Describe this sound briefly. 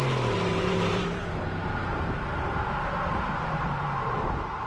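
V8 engine of a 2020 Chevrolet Colorado running through a hand-built titanium exhaust with a small bullet muffler.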